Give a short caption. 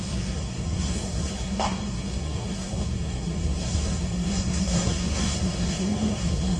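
Steady low hum of a household appliance.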